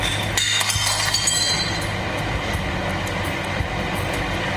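Steady rushing background noise with a low hum, and a few light clinks in the first two seconds.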